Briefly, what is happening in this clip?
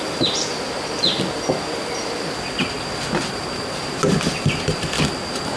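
Scattered sharp knocks and thuds of heavy stones being picked up, carried and set down, with footsteps on rock and dry leaf litter. Under them runs a steady high insect buzz.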